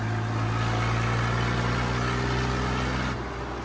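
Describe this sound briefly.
Tractor engine running steadily under way.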